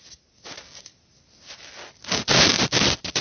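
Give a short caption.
Irregular bursts of crackling, rustling noise picked up by a car dashcam's microphone while driving.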